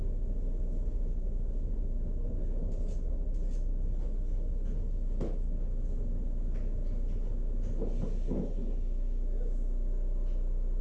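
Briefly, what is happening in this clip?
Steady low rumble and hum inside a 1942 Trondheim Sporvei tramcar, with a few clicks and knocks.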